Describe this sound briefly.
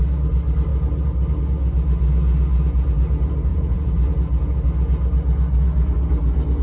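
Ford 466 cubic-inch big-block V8 in a 1979 F100 idling steadily, with a low, even exhaust note.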